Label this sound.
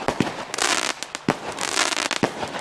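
fireworks battery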